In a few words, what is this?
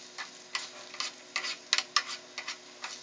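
chopsticks in pan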